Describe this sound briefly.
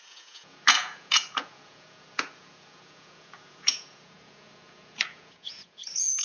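Band saw running and cutting through a block of hardwood, with a steady hum under the noise of the cut. After a short lull come a string of sharp wooden knocks and clatter on the steel saw table.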